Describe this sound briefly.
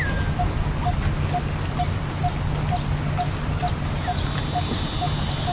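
Birds calling.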